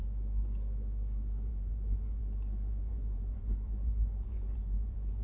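Computer mouse button clicks, single clicks a couple of seconds apart and then a quick double click, made while selecting curves in the CAD program, over a steady low hum.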